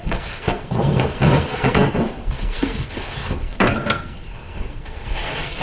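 Dry cotton cloth wiping the plastic inside of a refrigerator, irregular rubbing strokes with a couple of light knocks against the fridge.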